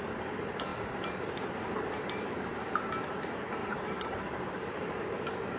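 Spoon clinking lightly against the inside of a drinking glass of water as a paste is swished through the water: about eight soft clinks spread irregularly, the first, about half a second in, the loudest, several with a brief ring.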